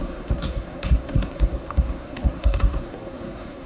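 Typing on a computer keyboard: a run of quiet, irregular keystrokes that stops about three seconds in.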